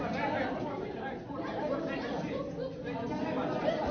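Several voices talking and calling out over one another, a steady chatter of people in a large room.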